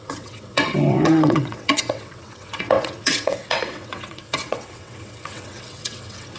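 Wooden spoon stirring and scraping bulgur with chopped tomato and onion in an aluminium pot, the grains sautéing with a light sizzle; the scrapes and taps come at irregular intervals. A brief wordless voice sound comes about half a second in.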